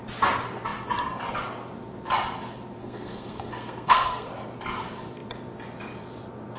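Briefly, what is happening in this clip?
A metal ladle and a small bowl clinking, a handful of short knocks spread out, as spicy fish stew broth is ladled from the pot into the bowl.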